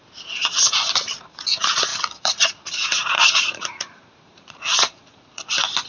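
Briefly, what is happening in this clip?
Petit Lenormand oracle cards being handled: a run of soft papery scrapes and rustles as cards slide against one another, broken by a few sharp clicks.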